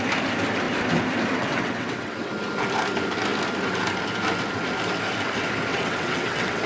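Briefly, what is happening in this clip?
OO-gauge model trains running on the layout: the steady hum of small electric motors and wheels rolling on track.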